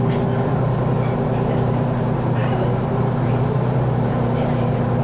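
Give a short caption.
Detroit Diesel 6V92 two-stroke V6 diesel of a 1991 Orion I transit bus running steadily at an even engine speed, heard from inside the passenger cabin.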